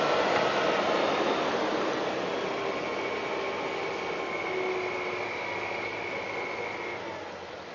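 Farm tractor engine working hard as its rear wheels churn in deep mud, a faint steady whine sounding through the middle, the noise easing off gradually toward the end.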